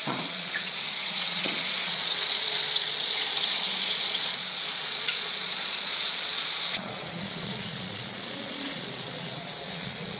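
Fish steaks sizzling steadily in hot oil in a stainless steel frying pan, with a couple of light fork taps on the pan as the pieces are turned over.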